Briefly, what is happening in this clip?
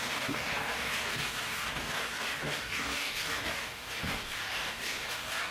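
Steady hiss with irregular light knocks and rustles, as of a cloth and small objects being handled.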